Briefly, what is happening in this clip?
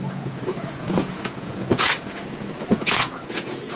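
Pneumatic brad nailer firing into plywood: sharp snaps, some single and some in quick runs of several shots.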